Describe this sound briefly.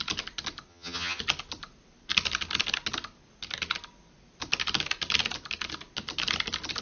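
Typing on a Hexgears X-1 low-profile mechanical keyboard with clicky Kailh Choc White (PG1350) switches: bursts of fast clicking keystrokes with short pauses.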